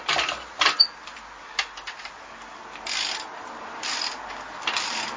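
Ratchet wrench clicking in three short runs as it is swung back and forth, running up ARP connecting-rod bolts on a Classic Mini 1310cc engine. There are a few separate metal clicks in the first two seconds.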